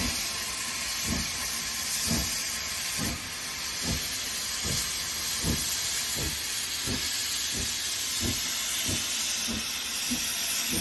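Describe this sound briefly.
Hunslet Austerity saddle-tank steam locomotive starting its train with the cylinder drain cocks open: a steady hiss of escaping steam.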